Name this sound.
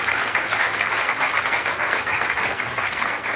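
applause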